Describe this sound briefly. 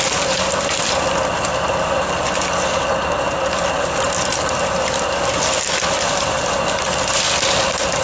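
Dry pine branches cracking and snapping as a fallen tree is pulled and dragged by hand.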